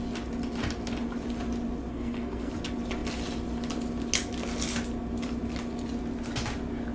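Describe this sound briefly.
Plastic zip-top bag crinkling as crushed hot Cheeto crumbs are shaken and squeezed out of it into a small glass bowl: light rustles with a few sharper ticks, over a faint steady hum.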